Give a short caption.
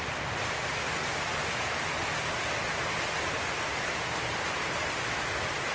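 Steady rushing noise with no breaks or distinct events, with a faint low hum underneath.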